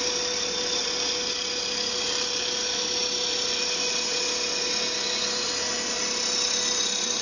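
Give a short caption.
A gouge cutting a spinning ambrosia maple blank on a wood lathe, its bevel rubbing as it glides along the wood: a steady hiss of shavings coming off the cut.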